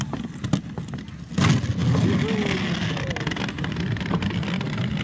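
Small plastic wheels of a toy doll stroller rolling over wooden decking boards: a few clicks at first, then a steady rumbling clatter from about one and a half seconds in.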